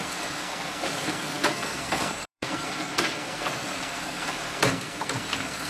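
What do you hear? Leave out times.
Diesel engine of an automated side-loader garbage truck pulling up and idling.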